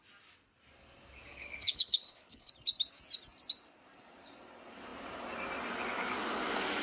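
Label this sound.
white-eye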